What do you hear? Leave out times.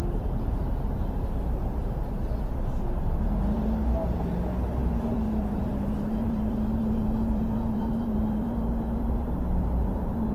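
Car driving on city streets: a steady low rumble of road and engine noise.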